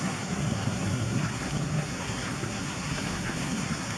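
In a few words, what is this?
thunderstorm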